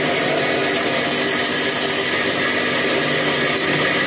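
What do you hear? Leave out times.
Bandsaw running and cutting a curve through a wooden board: a steady hum of several tones over the blade's sawing noise.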